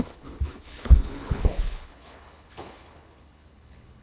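A leather shoulder bag being handled and lifted onto the shoulder: a few short knocks and rustles, the loudest thump about a second in, then quiet.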